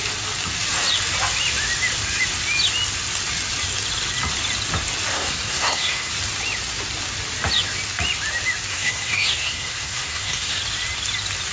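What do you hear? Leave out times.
Sliced onions sizzling and crackling in hot oil in a frying pan, with the occasional knock and scrape of a wooden spoon stirring them. The sizzle is loudest just after the onions go in and settles slowly.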